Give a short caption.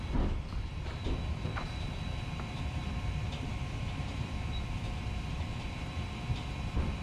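Gas station fuel pump dispensing gasoline into a car: a steady low hum with faint steady tones, broken by scattered clicks and knocks as the pump nozzle is handled and hung back on the pump.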